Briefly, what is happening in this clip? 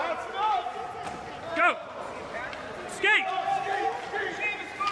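Overlapping voices of spectators and players talking and calling out through a youth hockey game.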